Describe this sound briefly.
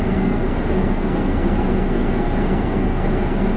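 Scania CNG articulated city bus under way, heard from inside the passenger cabin.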